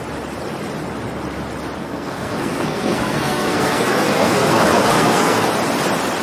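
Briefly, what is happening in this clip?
Ocean surf.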